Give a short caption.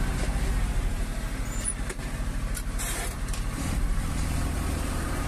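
Zetor 5011 tractor's three-cylinder diesel engine running steadily under load while pulling a two-furrow plough, heard from inside the cab, with a few light clicks.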